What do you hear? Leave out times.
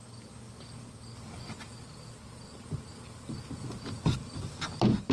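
Plastic deck-plate hatch being pressed down and seated on a bead of glue on a kayak's plastic deck: a handful of dull knocks and thumps.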